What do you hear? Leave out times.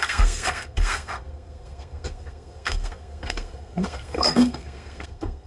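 Broom and dustpan sweeping debris off a shed floor, with scratchy brush strokes, among many separate sharp knocks and clatter as things are handled and set down.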